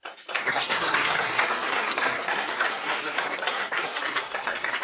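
Audience applauding, a dense patter of many hands clapping that starts suddenly about a quarter second in.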